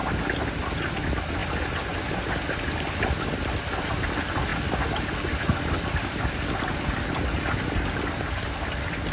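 Steady rain falling on tree foliage: a continuous hiss with many small scattered drop ticks and one sharper drip about five and a half seconds in.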